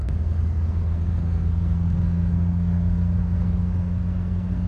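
Mazda 1800's four-cylinder engine running steadily as the car drives along, heard from inside the cabin over road noise. The engine note settles into a steady hum about a second in.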